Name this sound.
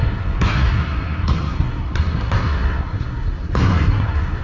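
basketball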